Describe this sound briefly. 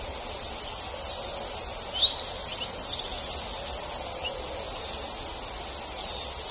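Steady high-pitched insect chorus, with two short rising chirps.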